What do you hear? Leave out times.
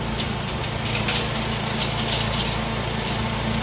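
Zenoah SR110-1 engine chipper shredder running steadily.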